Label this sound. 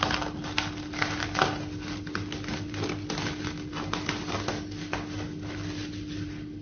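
cling film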